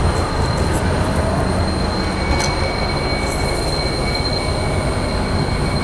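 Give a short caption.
A SEPTA Broad Street Line subway car standing at the platform: a steady low rumble with its equipment's thin high whine.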